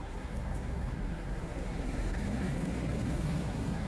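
Motor vehicle engine running close by over a background of traffic noise, its low rumble growing louder in the second half.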